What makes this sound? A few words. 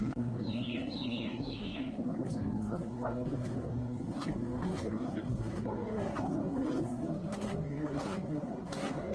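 ambience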